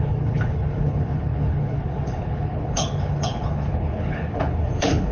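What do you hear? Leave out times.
Light knocks and clatter of an aluminium pot and the gas cylinder valve at a two-burner gas stove.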